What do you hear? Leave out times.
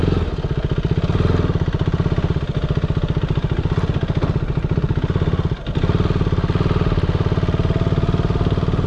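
An engine running steadily.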